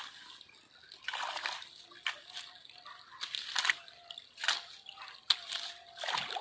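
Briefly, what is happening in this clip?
Water splashing and sloshing as a spade digs and shifts wet mud in a flooded irrigation channel, coming in three longer bursts and several shorter ones, with sharp knocks in between.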